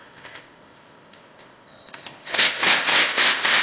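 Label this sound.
ratchet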